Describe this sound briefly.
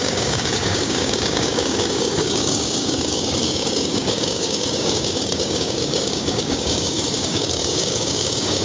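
Fireworks finale: a continuous barrage of shells bursting and crackling, so many at once that they merge into one loud, unbroken rumble with no gaps between reports.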